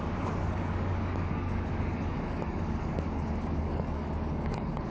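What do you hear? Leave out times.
A ship's engine running with a steady low hum, with a few faint clicks over it.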